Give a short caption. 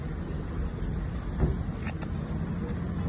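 Road traffic.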